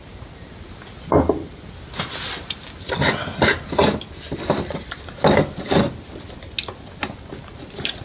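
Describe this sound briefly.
Hand-handling sounds of a vintage Garantie coffee grinder's domed metal bowl on its wooden top plate.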